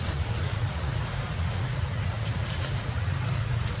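Steady low rumble of wind buffeting the microphone, with a constant hiss over it.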